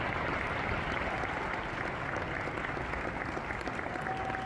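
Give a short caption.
Audience applauding, a dense, full round of clapping that slowly fades and thins out.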